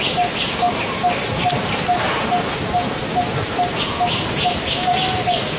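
An animal call from the surrounding woods: a short, fairly low note repeated very evenly, about two and a half times a second. Fainter high chirps come in with the same rhythm.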